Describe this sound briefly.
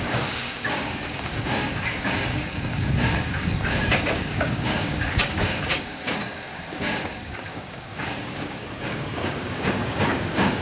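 Narrow-gauge steam train pulling away, heard from a carriage. A run of beats quickens as it gathers speed.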